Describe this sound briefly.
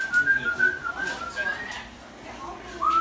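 A person whistling a tune in two short phrases.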